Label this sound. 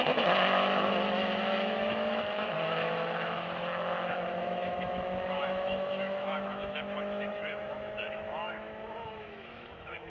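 race car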